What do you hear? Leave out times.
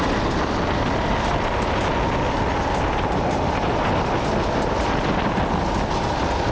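Sodi SR5 rental go-kart engine running under load from the driver's seat, a steady, loud drone mixed with track and rumble noise. Its pitch rises and falls gently with speed through the corners.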